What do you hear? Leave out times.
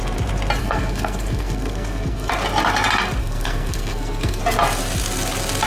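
Bread slices spread with potato-semolina mix sizzling on a hot grill pan, with short scrapes and taps of a metal spatula as the slices are lifted and flipped, several times through.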